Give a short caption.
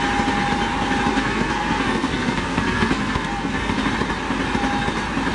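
WAP-7 electric locomotive's shrill horn sounding a long blast and a short one over a steady hum.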